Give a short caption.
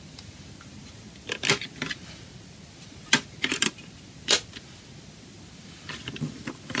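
Handling a plastic CD jewel case.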